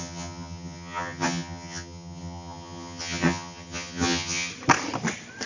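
Skateboard wheels rolling over concrete, then the board grinding along a concrete ledge during a trick. Sharp clacks of the board recur through the rest.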